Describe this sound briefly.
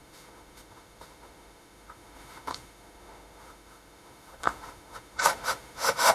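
The chain of a Sterwins petrol chainsaw is being pulled along its bar by hand while its tension is set.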